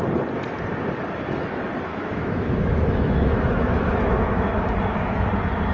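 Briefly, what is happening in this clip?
Boeing 737-800's CFM56-7B turbofan engines running at taxi power as the airliner taxis and turns to line up on the runway.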